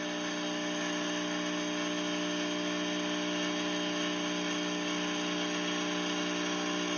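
Salvatore espresso machine's vibration pump running with a steady, unchanging hum as it builds brew pressure against the newly fitted over-pressure valve.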